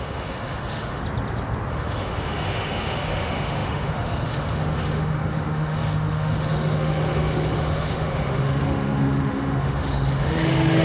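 Small birds chirping repeatedly over a steady background hiss of outdoor ambience. Low, held tones come in about halfway and grow louder toward the end.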